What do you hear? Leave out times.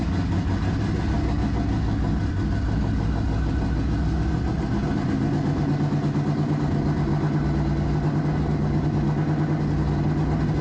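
Twin-turbocharged Ford 4.6 L two-valve V8 running just after its first start, blipped up a few times with the revs falling back each time.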